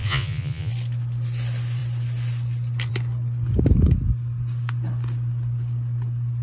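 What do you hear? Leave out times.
Plastic handling sounds from a pocket-size chess board and sprues of plastic chess pieces: scattered clicks and scrapes.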